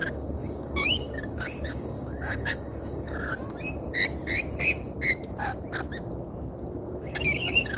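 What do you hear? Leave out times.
Rainbow lorikeets and other birds calling at a seed feeder.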